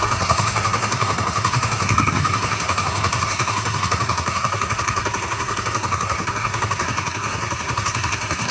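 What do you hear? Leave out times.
VST Shakti 130 DI power tiller's single-cylinder diesel engine running steadily under load as it tills wet paddy mud.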